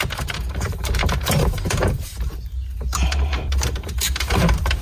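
Scattered clicks and light knocks of plastic dashboard trim pieces and clips being handled, over a steady low hum.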